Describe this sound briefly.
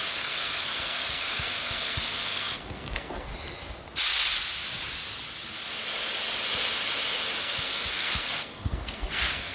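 Compressed-air spray gun hissing as its trigger is pulled.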